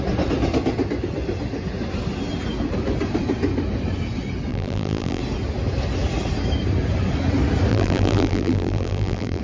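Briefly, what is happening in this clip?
Intermodal freight cars carrying trailers rolling past: a steady rumble of steel wheels on rail that swells and eases as the cars go by, with a few sharp clicks of wheels over the rail joints.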